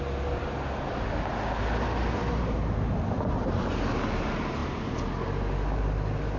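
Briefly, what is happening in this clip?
A road vehicle passing by.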